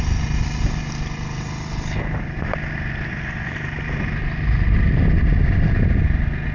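Steady low drone of a fishing boat's engine running, with a single sharp click about two and a half seconds in and a louder low rumble for a couple of seconds from about five seconds in.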